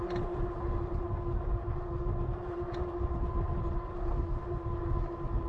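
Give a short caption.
Steady whine of an electric bike's motor over wind rumble on the microphone.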